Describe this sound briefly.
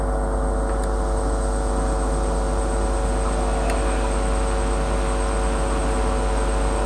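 Steady electrical hum made of several even, unchanging tones.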